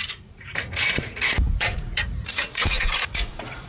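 Irregular metallic clicks and ticks of hands and tools working on a Harley-Davidson's chrome stock exhaust pipes, taking off the heat shields.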